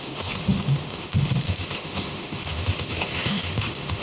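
Computer keyboard being typed on: a quick, irregular run of faint keystrokes.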